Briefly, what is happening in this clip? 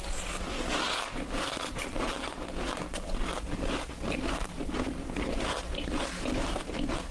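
Close-miked chewing of soft, snow-like shaved ice.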